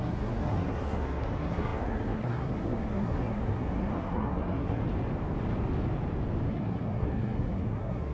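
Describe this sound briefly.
City bus idling with a low steady engine note.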